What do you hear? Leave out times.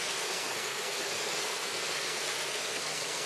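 Steady rush of water from an underground cave stream, an even, unbroken noise.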